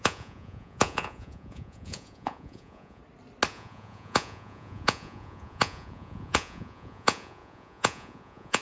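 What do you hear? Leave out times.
Hand hammer forging a red-hot steel knife blade on a piece of railway rail used as an anvil.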